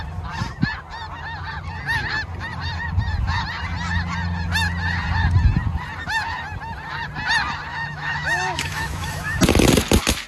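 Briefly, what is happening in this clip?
A huge flock of snow geese calling overhead, a dense, continuous din of overlapping honks and yelps.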